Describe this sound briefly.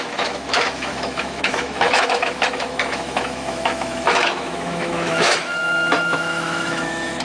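Kubota KX71-3 mini excavator's diesel engine running steadily under load while its bucket digs, with frequent knocks and scrapes of the steel bucket against dirt and stone in the trench.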